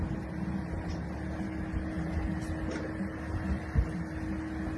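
Jeep Wrangler's engine running steadily as it drives through shallow water, with water splashing around the tyres.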